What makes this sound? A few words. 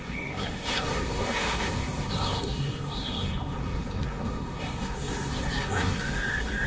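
red deer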